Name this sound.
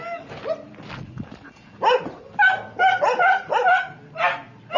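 dog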